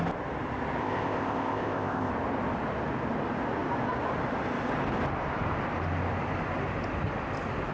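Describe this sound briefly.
City street traffic: cars and trucks passing on the road, with engine and tyre noise.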